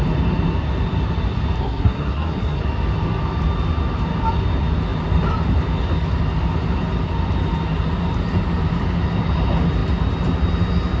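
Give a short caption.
Running sound inside a JR West 223 series 2000-subseries intermediate motor car with a Hitachi IGBT VVVF inverter, moving at speed: a steady, loud rumble of wheels on rail and the bogie, with faint steady high whines above it from the drive equipment.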